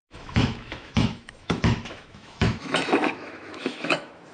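A basketball bouncing on a concrete garage floor, about four thuds in the first three seconds, followed by a few lighter knocks.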